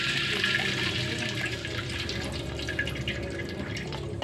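Tamarind water poured into a hot wok over sautéed spice paste, sizzling, the sizzle gradually dying down into small crackles and pops.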